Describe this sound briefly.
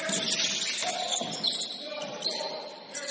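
Basketball game in a gym: the ball bouncing on the court amid scattered sharp knocks, with players' indistinct shouts and calls.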